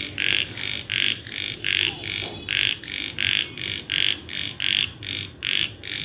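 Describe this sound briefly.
Night-time animal calls.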